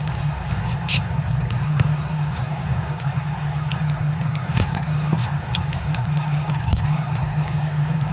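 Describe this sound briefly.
Small plastic building bricks clicking as they are pressed and snapped together by hand: irregular sharp clicks, a dozen or so over the stretch, with a few brief rasps as pieces slide against each other. A low steady hum sits underneath.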